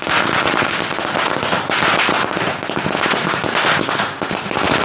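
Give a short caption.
Firecrackers going off on the ground in rapid succession, a dense, unbroken crackle of bangs that keeps going the whole time.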